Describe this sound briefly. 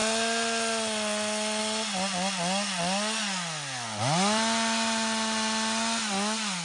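Two-stroke chainsaw cutting through branches and brush, revved again and again to a high steady whine and let fall back toward idle between cuts, with bursts of quick throttle blips.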